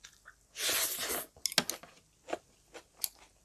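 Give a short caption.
Chewing and crunching of crisp fish-sauce fried frog, with many short sharp clicks.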